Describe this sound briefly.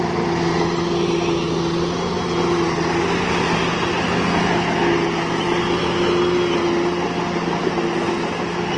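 Heavy diesel construction machinery running steadily with a continuous engine drone.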